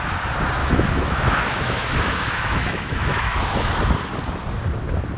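Wind buffeting the microphone in uneven gusts, a low rumble with a broad hiss behind it.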